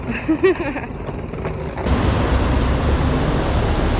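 A short laugh. About two seconds in, after a cut, steady street traffic noise takes over, with a strong low rumble.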